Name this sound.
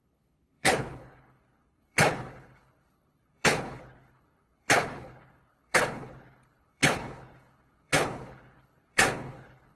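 pistol gunshot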